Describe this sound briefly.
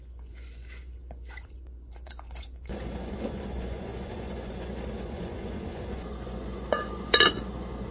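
Kitchen preparation at an enamelled cast-iron rice pot: rice grains pattering into the pot with small clicks.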